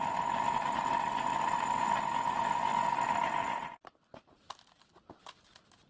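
Milling machine running with a steady whine while a drill cuts a hole in a metal pump-body casting; it stops abruptly about three and a half seconds in. Then faint scratching and clicking from a brush sweeping brass chips off the vice.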